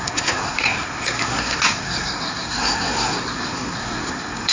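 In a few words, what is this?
metal tapping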